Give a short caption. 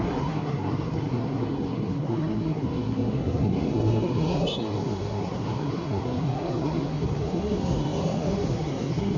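Busy city road traffic: a steady rumble of engines and tyres as motor scooters ride past in the near lane.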